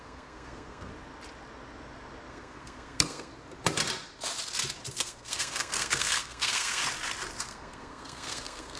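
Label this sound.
paper bag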